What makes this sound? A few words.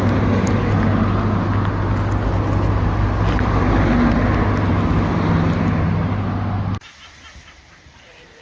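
car engine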